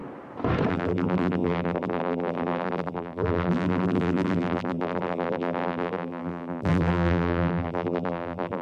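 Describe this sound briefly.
Aerial firework shells bursting in a professional display.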